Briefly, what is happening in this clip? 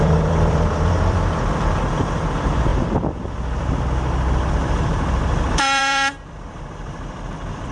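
Cummins N14 inline-six turbo diesel of a 2001 Freightliner Columbia 120 semi truck running.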